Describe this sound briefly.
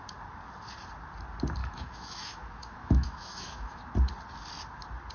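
Kinetic sand being sliced with a thin metal blade.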